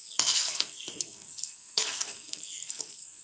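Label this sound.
stirring spoon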